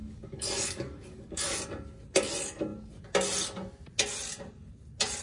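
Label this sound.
ratchet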